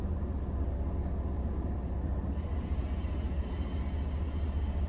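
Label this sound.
traffic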